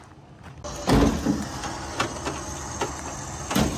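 A sudden loud crash about a second in as a pickup's rope pull tears a crumpled body panel off a wrecked car's side, followed by a steady rough noise with scattered knocks as the panel is dragged over gravel, one more sharp knock near the end.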